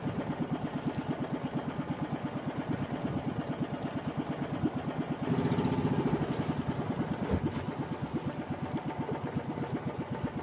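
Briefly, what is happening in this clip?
Small single-cylinder engine of a motorized outrigger fishing boat running steadily underway, a fast even pulsing drone.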